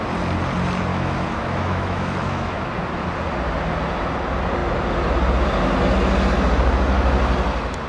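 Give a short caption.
Heavy diesel trucks driving past, with engine drone and tyre noise over steady road traffic.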